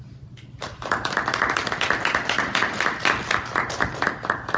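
A small audience clapping in applause at the end of a talk. The clapping starts about a second in, with many single claps standing out.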